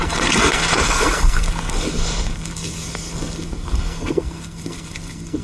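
Water splashing and sloshing at the side of a fishing boat, loudest about a second in, then scattered light knocks and taps against the boat, over a steady low hum.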